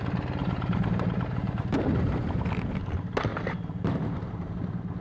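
Small two-stroke Tomos moped engine idling with a steady pulsing rumble. Over it come four sharp cracks from a skater's inline skates landing on brick, the loudest about two seconds in.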